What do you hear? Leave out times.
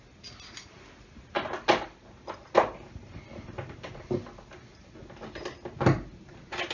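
Irregular knocks, clicks and small rattles of a flat-pack sofa being put together by hand, its wooden frame parts and metal fittings handled and knocked together.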